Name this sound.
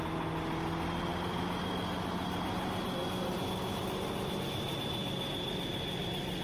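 siren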